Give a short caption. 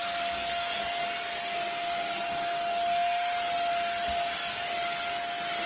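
Handheld cordless vacuum cleaner running steadily with a constant whine over its airflow hiss, its nozzle working the carpeted stair treads.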